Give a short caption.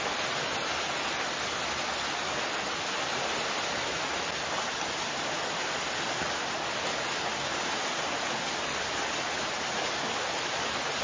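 Water pouring from an inlet pipe into a concrete pool, a steady splashing rush.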